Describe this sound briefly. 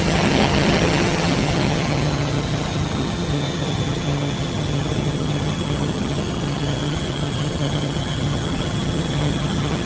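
Jet airliner in flight.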